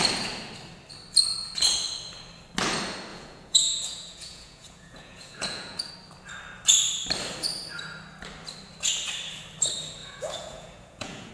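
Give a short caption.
Court shoes squeaking and thudding on the polished floor of a badminton hall during footwork drills.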